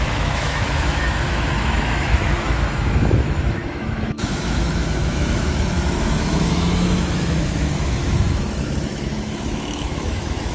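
City street traffic: buses and cars running past on rain-wet roads, a steady rush of engines and tyres. It drops out abruptly for a moment about four seconds in.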